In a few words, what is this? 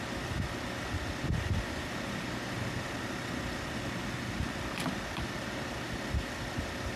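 pen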